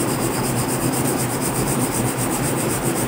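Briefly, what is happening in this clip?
Wooden comb drawn through short hair against the scalp: a faint, continuous scratchy rubbing.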